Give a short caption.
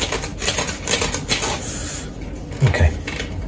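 Rapid, irregular clicking and rubbing of DX10 insulated wire being wound by hand onto a plastic pipe coil former, the turns seated between ridges of hot glue as the pipe is turned.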